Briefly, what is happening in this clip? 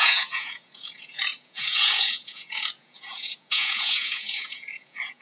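Jaguar giving its sawing call.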